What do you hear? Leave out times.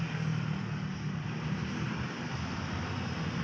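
Steady road traffic noise from passing vehicles.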